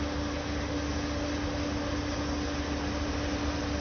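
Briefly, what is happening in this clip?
060-EA electric locomotive running while shunting: a steady hum over a low rumble.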